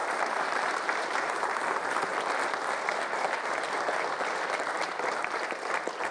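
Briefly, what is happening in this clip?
Audience applauding.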